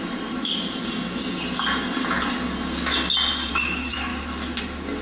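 Table tennis rally: the celluloid-type ball clicking sharply off bats and table, several hits spaced irregularly, with short high squeaks of sports shoes on the hall floor. The hits fall in the middle of the stretch and stop near the end.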